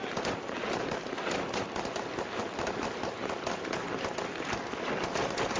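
Gunfire in a firefight: many sharp shots cracking in rapid, irregular succession and overlapping, without letup.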